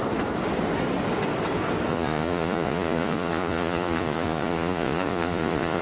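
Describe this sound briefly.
Electric commuter train running along the track close by, a steady rumble with the wheels clicking over the rail joints.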